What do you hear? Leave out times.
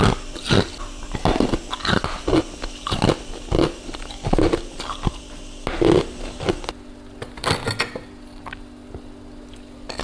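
Close-miked crunching and chewing of hard freezer frost chunks.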